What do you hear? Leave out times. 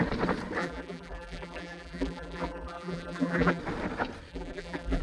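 Mountain bike clattering over a rocky technical trail: tyres crunching on dirt and rock, with frequent irregular knocks and rattles from the bike as it hits rocks.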